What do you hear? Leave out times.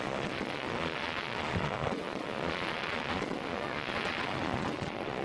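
Aerial fireworks display: repeated sharp bangs of shells bursting overhead.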